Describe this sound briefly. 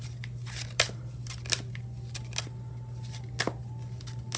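A tarot deck being shuffled by hand: cards slapping and sliding together in short, irregular clicks, over a steady low hum.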